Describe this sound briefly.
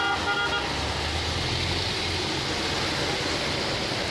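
Very heavy rain pouring down on a flooded road, with cars hissing past on the wet tarmac.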